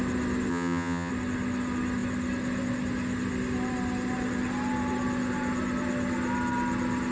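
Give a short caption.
A heavy engine running steadily with a constant low hum, its pitch unchanging throughout.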